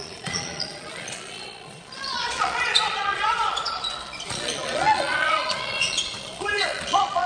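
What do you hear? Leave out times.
Live sound of a basketball game in a gym: spectators' voices shouting and calling, with a ball bouncing on the court.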